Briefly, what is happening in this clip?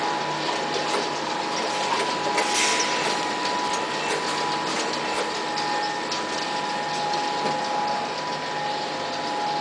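A 10-head multihead weigher feeding dumplings into a vertical packing machine, running with a steady two-note machine hum.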